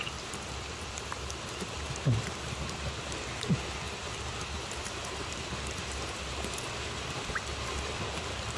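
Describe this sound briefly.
Steady rain falling on wet ground.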